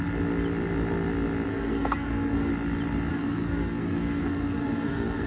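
Window-type air conditioner running with a steady, even hum from its compressor and fan, its overload protector and dual run capacitor newly replaced.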